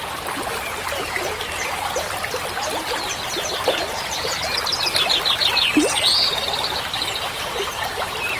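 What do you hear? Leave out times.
Running water, like a stream.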